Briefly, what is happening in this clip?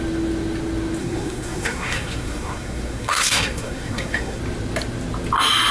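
Clicks and rattles of a Crosman C11 pistol being handled and worked at in the hands.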